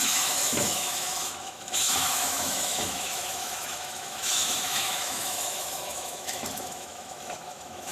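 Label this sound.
stirring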